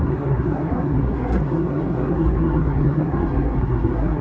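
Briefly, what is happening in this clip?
Steady cabin noise of a jet airliner in flight: a low rumble with a hum on top from the engines and the airflow past the fuselage.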